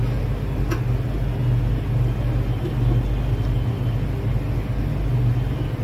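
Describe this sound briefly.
Steady low mechanical hum, with a couple of faint clicks from plastic aquarium filter parts being handled.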